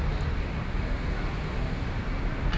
鼓山區惠安里, Kaohsiung City - soundwalk
walking on the Road, Traffic Sound, Various shops voices
Sony PCM D50+ Soundman OKM II